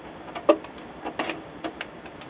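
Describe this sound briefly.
Scattered small clicks and taps of hand tools working among the wires and metal chassis of an old tube radio, with a few louder knocks spaced through it.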